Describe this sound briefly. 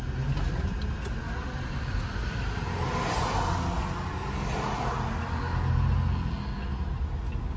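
Road and engine noise inside a moving Toyota car's cabin.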